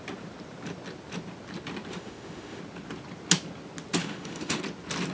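Light clicks and rattles of plastic K'nex parts handled by hand, with a few sharper clicks in the second half.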